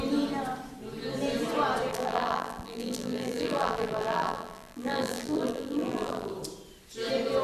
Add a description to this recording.
Excerpt from Sunday prayer, village church, Candesti Vale